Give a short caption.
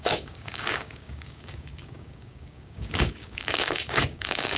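Hands squeezing, folding and stretching glossy slime mixed with foam beads: irregular sticky pops and crackles from trapped air and beads, with a couple of quieter pauses.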